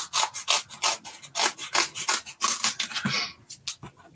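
Scissors snipping through a sheet of foam adhesive to cut a thin strip: a quick run of short snips, about four a second, which stops about three and a half seconds in.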